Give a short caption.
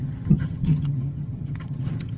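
A few faint, scattered computer-mouse clicks over a steady low hum.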